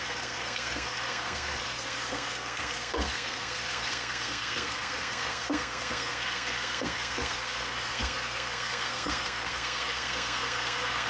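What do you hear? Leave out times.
Tomatoes and onions sautéing in a frying pan, a steady sizzle, while a wooden spatula stirs them and knocks against the pan now and then.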